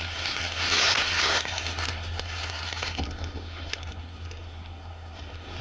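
Rustling and crackling in dry leaves on the forest floor, with small twig clicks, loudest about half a second in and then dying down.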